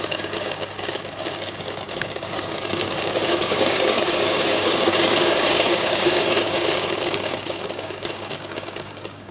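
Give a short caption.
A tray of a couple of thousand small steel balls rattling against one another as it is agitated: a dense, continuous clatter.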